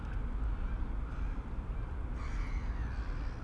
Haldenstrasse, Luzern, Schweiz - Seepromenade Vierwaldstättersee Luzern
Sunday Morning, Vierwaldstättersee Promenade
Schweiz/Suisse/Svizzera/Svizra